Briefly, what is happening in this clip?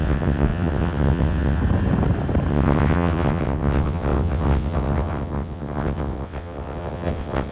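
Heavy wind buffeting on the microphone and road rumble from a vehicle driving fast.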